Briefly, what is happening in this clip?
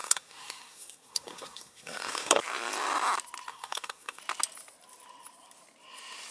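Socket ratchet wrench working the oil drain bolt under a Daelim Q3 scooter's engine.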